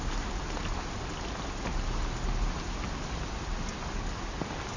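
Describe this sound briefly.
Steady rain falling, with many sharp raindrop ticks close by over an even patter.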